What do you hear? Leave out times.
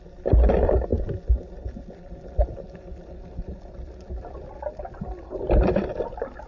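Underwater sounds of night spearfishing.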